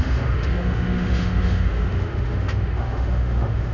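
A motor vehicle's engine idling, a steady low hum.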